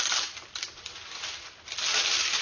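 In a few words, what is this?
plastic film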